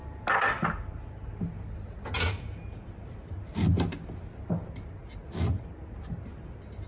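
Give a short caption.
Knife cutting kumquats in half on a wooden chopping board.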